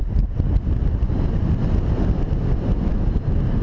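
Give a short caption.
Steady wind rush buffeting the microphone of a paraglider pilot's camera in flight, a low, even roar of airflow.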